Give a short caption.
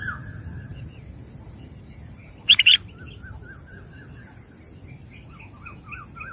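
Red-whiskered bulbul nestlings begging at the nest.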